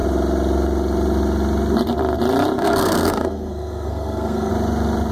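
Lifted mud truck's engine idling steadily, revved up and back down about one and a half seconds in with a rush of noise, then settling back to idle.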